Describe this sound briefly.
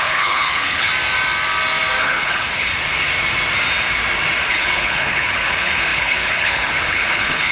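Model trains running on a large layout: a steady whir and hiss of locomotive motors and wheels rolling on the rails.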